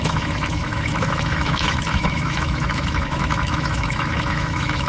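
Engine coolant draining from the Mk2 Audi TT's radiator through the disconnected radiator hose, a steady stream of liquid splashing.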